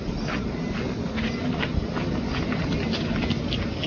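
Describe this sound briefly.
Indistinct voices of people talking in the background over a steady low rumble, with scattered short clicks throughout.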